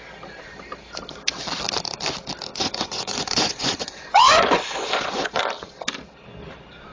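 Rustling, scraping and clicking handling noise as a handheld camera is moved about close against fabric and Lego bricks, with a short, loud, high squeal that glides in pitch about four seconds in.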